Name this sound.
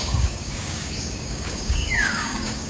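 birds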